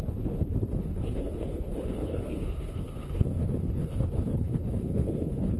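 Airflow buffeting the microphone of a camera mounted on a paraglider pilot in flight: a steady, loud, low rushing.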